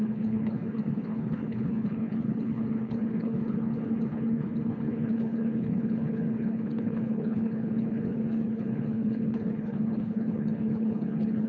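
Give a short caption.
Steady drone of a car's engine and tyres heard inside the cabin while cruising at a constant speed.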